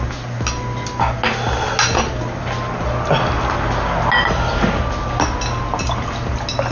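Metal forks clinking and scraping against plates and glass bowls while eating noodles: a scatter of sharp clinks, the loudest about four seconds in.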